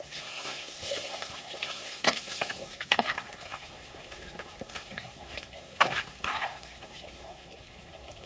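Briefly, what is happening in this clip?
Pork belly and quail eggs sizzling in a metal frying pan over a wood fire, with chopsticks and a spoon knocking and scraping against the pan.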